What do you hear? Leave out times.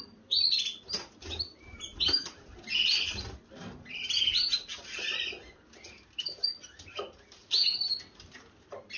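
A canary bathing in a covered plastic bird bath, fluttering its wings in the water in short, irregular spurts of splashing, with water drops spattering against the plastic hood.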